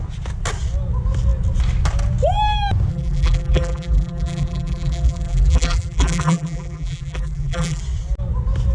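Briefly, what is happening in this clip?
Skateboard on concrete: urethane wheels rolling with a heavy low rumble, and many sharp clacks and knocks as the board is popped, lands and strikes the concrete ledge during repeated 5-0 bigspin-out attempts.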